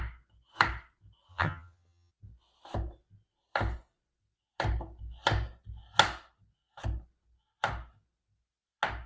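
Chef's knife slicing through a calabresa sausage and knocking down on a wooden cutting board: about a dozen sharp knocks at an uneven pace, roughly one a second or a little faster.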